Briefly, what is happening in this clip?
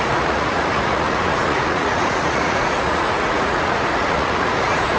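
Steady rushing of a river, an even noise with no break.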